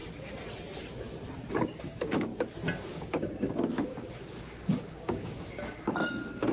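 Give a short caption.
Ceramic and glass items clinking and knocking against each other and the plastic bin as they are handled, in a string of separate sharp clinks. These sit over a steady background hum.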